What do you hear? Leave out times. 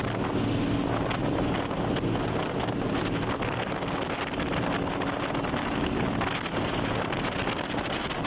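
Jet boat running across turbulent water, with wind buffeting the microphone and water splashing against the hull.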